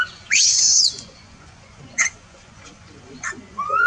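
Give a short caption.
Baby macaque crying: a string of short, squeaky calls that rise in pitch.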